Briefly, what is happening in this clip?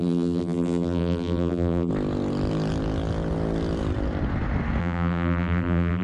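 A vehicle motor running throughout.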